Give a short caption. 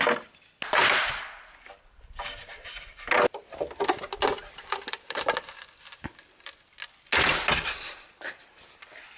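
Green bamboo being struck and split with a hammer and blade.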